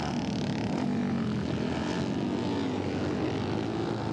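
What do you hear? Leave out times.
Several flat-track racing motorcycle engines running on a dirt oval, their pitch rising and falling again and again as the riders throttle up and back off, with more than one engine heard at once.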